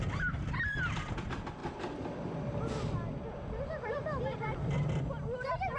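Wild Mouse roller coaster car running along its steel track with a steady low rumble and rattle, while children riding in it squeal and call out near the start and again about two-thirds of the way through.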